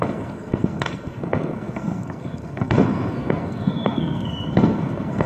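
Irregular sharp cracks and pops from a burning dry Christmas tree together with Fourth of July fireworks, the loudest bangs about three and five seconds in. A thin whistle falls slowly in pitch in the middle.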